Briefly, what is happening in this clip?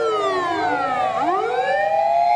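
Several fire engine sirens wailing together out of step.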